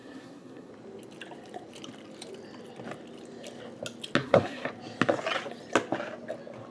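Spoons clinking and knocking against bowls of cereal and milk, with a few sharp clicks in the second half.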